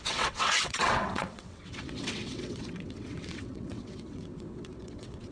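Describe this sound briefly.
A wad of cling wrap crushed underfoot on a concrete paver.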